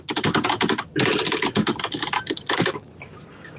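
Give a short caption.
Typing on a computer keyboard.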